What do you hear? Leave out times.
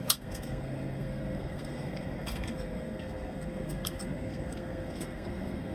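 Steady hum of an Airbus A220 flight deck on the ground, with a held mid tone, while an engine start is under way.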